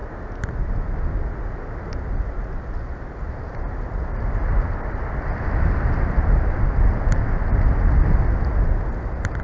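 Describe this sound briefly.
Gusty wind buffeting the microphone.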